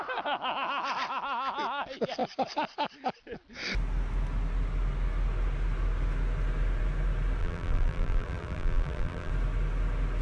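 Laughter and an excited voice for about four seconds. Then it cuts suddenly to a steady low rumble with a hiss over it.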